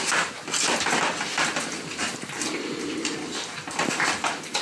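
Dog eating soft liver pâté from a shallow bowl on the floor: irregular wet licking and smacking with short clicks, several a second.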